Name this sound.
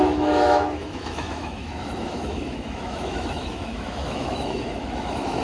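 train horn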